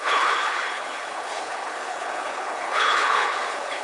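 A man's forceful breaths during exercise: two hissing exhalations, one just after the start and one about three seconds in, each fading quickly.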